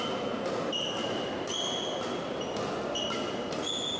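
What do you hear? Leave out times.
Badminton shoes squeaking on the court mat as two players rally: a string of short, high squeals, about six or seven, with sharp racket hits on the shuttlecock among them. A crowd murmurs underneath.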